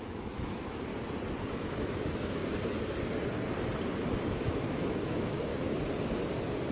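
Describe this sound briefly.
Flash flood surging down a dry desert streambed.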